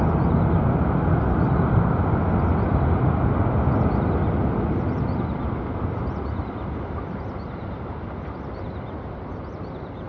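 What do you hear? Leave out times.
Jet engines of an Airbus A330-200F freighter during its landing roll.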